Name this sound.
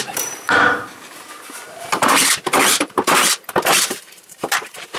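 hammer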